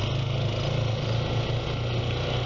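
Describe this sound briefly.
ATV (four-wheeler) engine running steadily while riding along a gravel and dirt trail, heard on board the machine.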